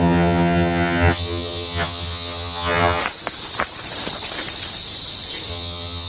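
A low, pitched hum cuts off abruptly just over a second in. After it, forest insects keep up a steady high-pitched chirring, with a few brief snaps and rustles of twigs and leaves in the undergrowth.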